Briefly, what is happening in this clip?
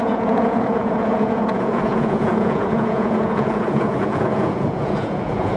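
Osaka Metro 31-series (30000-series) subway train running, with the steady whine of its Hitachi SiC VVVF inverter and motors over wheel and track noise.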